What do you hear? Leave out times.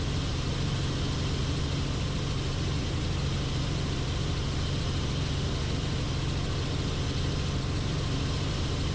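Helicopter in flight: a steady, loud drone of engine and rotors, a strong low hum with a constant hiss above it and no change in pitch.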